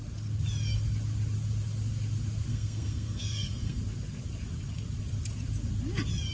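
Short high-pitched animal calls, each a quick run of slightly falling notes, repeated about every three seconds over a steady low hum.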